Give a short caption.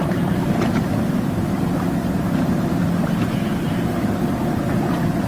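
Steady low drone of a vessel's engine running on the water.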